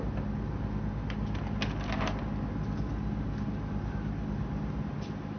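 Houseboat's diesel engine running steadily with a low hum.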